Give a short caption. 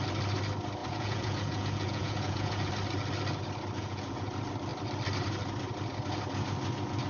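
Bench drill press motor running steadily with a polishing bob spinning in its chuck while a cut glass bottle is held against it to polish the rim.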